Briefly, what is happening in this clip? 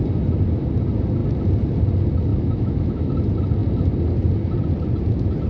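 Steady low rumble inside the cabin of an Airbus A321neo rolling on the ground after landing, engine and wheel noise carried through the fuselage, with a faint wavering whine above it.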